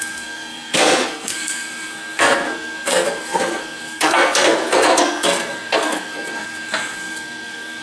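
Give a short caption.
Intermittent sharp metallic clanks and knocks of hand tools and locking pliers being handled against a car's steel door frame, over a faint steady hum.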